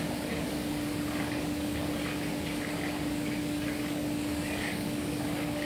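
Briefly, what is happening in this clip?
Compressed-air spray gun hissing steadily as it sprays a finish coat onto a wooden tabletop, over a steady machine hum.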